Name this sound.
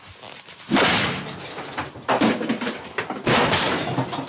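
door slam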